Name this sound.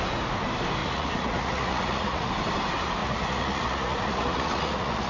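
freight train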